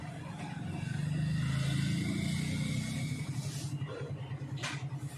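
Low engine rumble of a passing motor vehicle, building to a peak about one to two seconds in and then easing off.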